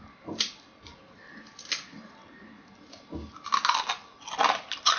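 Crisp fried chakli being crunched: two sharp snaps, then a dense run of crunches in the last two seconds.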